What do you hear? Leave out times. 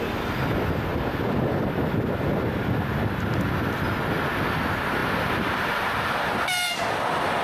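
An EP2K electric passenger locomotive and its long train of passenger coaches pass at speed. The heavy rumble of the locomotive and wheels gives way to the steady clatter of coach wheels over the rail joints, with a faint ringing hum.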